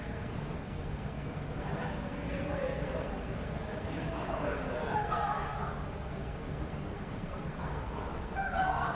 Ascolto il tuo cuore, città. I listen to your heart, city. Several chapters **SCROLL DOWN FOR ALL RECORDINGS** - Round midnight at spring equinox in the time of COVID19 Soundscape
"Round midnight at spring equinox in the time of COVID19" Soundscape
Chapter XVII of Ascolto il tuo cuore, città, I listen to your heart, city
Saturday March 21th - Sunday 22nd 2020. Fixed position on an internal terrace at San Salvario district Turin, eleven days after emergency disposition due to the epidemic of COVID19.
Start at 11:38 p.m. end at OO:37 a.m. duration of recording 59'17''.
Torino, Piemonte, Italia, March 2020